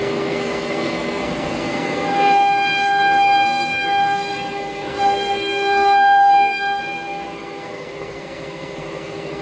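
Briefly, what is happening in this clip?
CNC wood router spindle running at 18,000 rpm and cutting particleboard: a steady whine.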